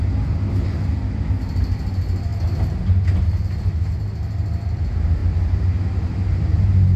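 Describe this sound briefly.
Volvo B8RLE bus's six-cylinder diesel engine and driveline heard from inside the passenger cabin while the bus drives, a steady low drone whose pitch rises and falls as the bus speeds up and eases off.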